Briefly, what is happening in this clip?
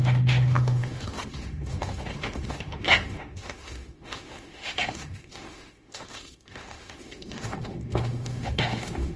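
Silicone spatula stirring chunky potato salad with mayonnaise in a plastic bowl: faint, irregular wet mixing and scraping sounds.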